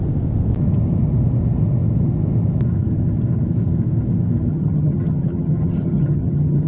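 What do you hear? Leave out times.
Steady low rumble of a jet airliner's cabin in cruise: engine and airflow noise.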